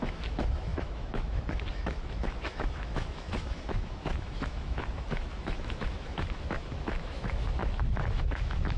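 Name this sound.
footsteps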